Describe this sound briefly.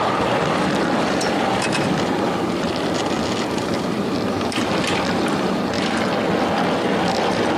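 Ride-on miniature railway train running along the track, a steady rumble of wheels on rail with a few short sharp clicks.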